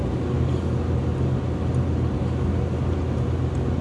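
Reach-in cooler's refrigeration unit running with a steady low hum, the system restarted and pulling the cabinet temperature down.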